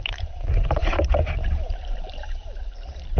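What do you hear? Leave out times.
Muffled underwater sound of water rushing around a submerged camera as a swimmer strokes along: a steady low rumble with surges of swishing, and a few sharp clicks and knocks.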